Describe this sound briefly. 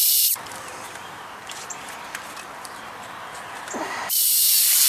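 Cordless drill spinning a composite polishing wheel against the pad contact surfaces of a brake caliper bracket, cleaning the rust off them. It runs in three short bursts with a high motor whine, and in between there is a longer stretch of abrasive hissing that swells and fades.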